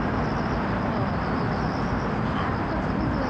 대한민국 서울특별시 서초구 반포동 1117 - Banpo Jugong Apartment, Cicada, Magpie
Banpo Jugong Apartment, Cicada, Magpie
반포주공아파트, 매미, 까치
6 September 2019, 09:50